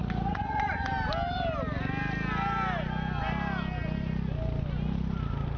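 A Suzuki RM-Z450 four-stroke motocross bike runs at low revs, its note dipping and picking up again several times, while fans at the fence shout and cheer over it.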